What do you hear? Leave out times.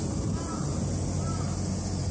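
Steady electric hum with an airy hiss from the snow leopard enclosure's spot cooler, a portable air-conditioning unit, running.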